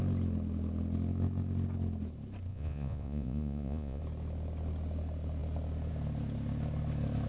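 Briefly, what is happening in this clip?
Rock crawler's engine revving up and down in repeated throttle bursts.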